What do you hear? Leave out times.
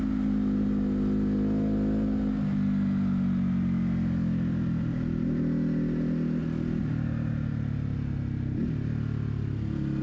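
Ducati Hypermotard 950 SP's L-twin engine running under way.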